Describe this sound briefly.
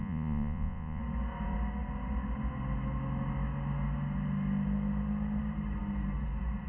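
Porsche flat-six engine heard from inside the cabin at speed on a track, revs climbing and falling with acceleration and gear changes, over steady wind and tyre noise.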